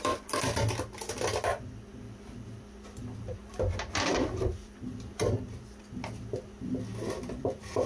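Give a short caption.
Handling noise from a battered particleboard speaker box being taken apart and a Kicker 6.5-inch subwoofer lifted out of it: irregular knocks, scrapes and clatter of wood and the woofer's frame.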